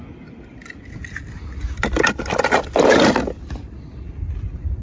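Small hard objects clattering and scraping, with two louder rasping scrapes about two and three seconds in.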